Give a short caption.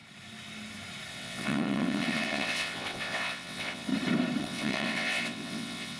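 Lumps of coal being shovelled by hand off a heap and tipped into metal buckets.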